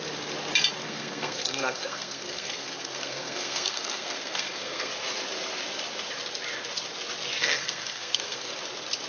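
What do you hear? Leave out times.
Meat and vegetables sizzling on a barbecue grill: a steady crackling hiss, with a few sharp clicks of metal tongs and utensils.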